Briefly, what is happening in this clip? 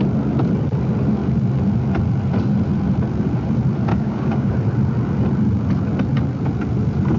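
Miniature tram running along narrow-gauge track, its drive giving a steady low hum, with scattered light clicks from the running gear and track.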